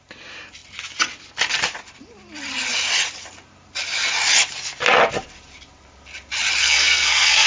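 Thin, freshly sharpened pocket-knife blades slicing through sheets of thin phone-directory paper. There are about three hissing slicing strokes, with a few light clicks between them.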